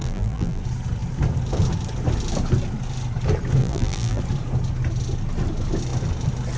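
Boat engine running steadily at low speed, a low hum under wind and water noise, with a few scattered knocks, the loudest about six and a half seconds in.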